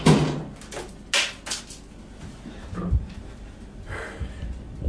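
Knocks and clunks of a cast-iron pot and a small countertop oven as the oven is loaded and its door is shut: a loud clunk just after the start, a sharp knock about a second later, then lighter knocks and a dull thump about three seconds in.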